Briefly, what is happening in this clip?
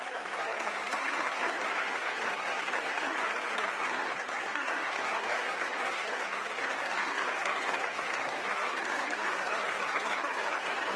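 Large concert-hall audience applauding steadily after an orchestral performance, a dense, even clapping that holds its level throughout.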